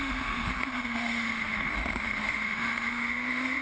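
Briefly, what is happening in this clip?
Formula Jedi single-seater's motorcycle engine pulling hard up through the gears.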